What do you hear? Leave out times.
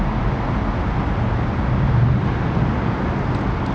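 A quieter low, steady hum.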